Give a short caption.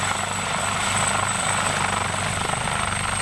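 Helicopter running close by: a steady high turbine whine over the rush of rotor wash.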